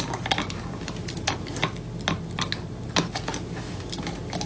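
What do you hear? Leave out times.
Rottweiler puppy gnawing a red deer antler: irregular clicks and scrapes of teeth on the hard antler throughout.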